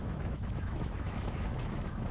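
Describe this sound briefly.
Wind buffeting the microphone of a motorcycle-mounted camera while riding, over the steady running of the motorcycle's engine.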